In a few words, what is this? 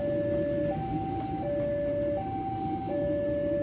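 level crossing alarm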